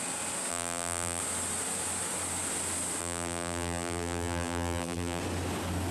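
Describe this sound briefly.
Cummins QST30 V12 diesel engine of an 800 kW generator set running steadily at its 60 Hz governed speed, with about 400 kW applied from a load bank.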